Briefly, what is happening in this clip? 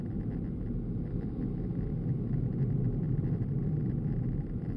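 Automatic car wash heard from inside the car.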